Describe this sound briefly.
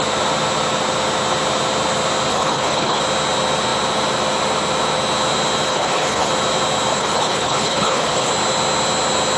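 Beko front-loading washing machine in its spin cycle: a steady whirring rush with a constant whine, unchanging throughout.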